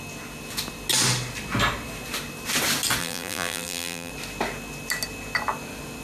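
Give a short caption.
Household objects being handled.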